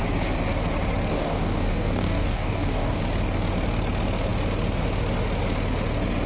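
Sonalika Tiger DI 55 tractor's diesel engine running steadily under load while driving a straw reaper, with the reaper's reel and threshing machinery running alongside. The engine is not bogging down.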